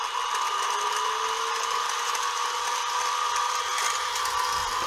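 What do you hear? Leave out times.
CNC mini mill's spindle running with a steady gear whine.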